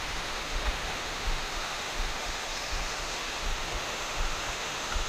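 Shallow creek water running over a gravel riffle: a soft, steady rushing hiss.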